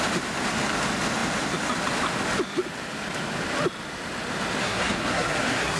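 Steady rush of wind buffeting the microphone from a car moving at speed, mixed with road and rolling noise, as it paces a passenger train.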